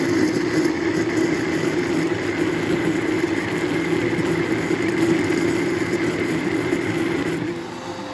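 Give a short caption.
Countertop blender motor running steadily as it blends a fruit smoothie, with a faint high whine over the motor.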